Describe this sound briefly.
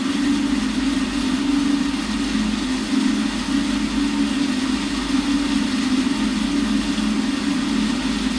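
Steady machine-like hum with a low drone over a hiss.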